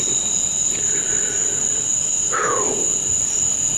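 Evening insect chorus of crickets trilling steadily at two high pitches, with one short falling sound about two and a half seconds in.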